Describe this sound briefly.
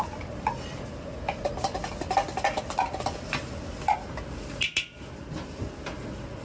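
A metal spoon clinking repeatedly against a tin can and the wok as sacha sauce paste is scooped into hot oil, over the steady rush of the wok's gas burner.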